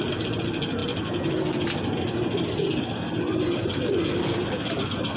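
Domestic pigeons cooing softly, a string of low warbling coos one after another.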